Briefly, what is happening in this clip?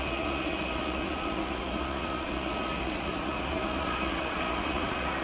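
Boeing 767-300ER jet airliner coming in to land.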